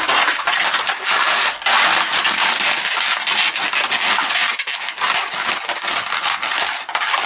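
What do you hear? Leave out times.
Inflated latex modelling balloons rubbing and squeaking against each other in the hands, a steady crackle of small squeaks, as a yellow banana bunch is twisted and pressed into a balloon palm tree.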